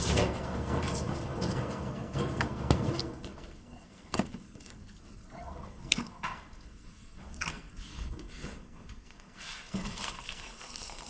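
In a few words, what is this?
water tap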